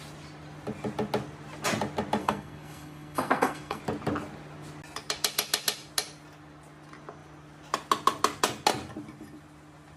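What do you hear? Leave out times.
A hammer tapping on the steel cylinder liner of an RT140 single-cylinder diesel engine block: repeated bursts of quick metallic knocks, several strikes to a burst. A steady low hum runs underneath.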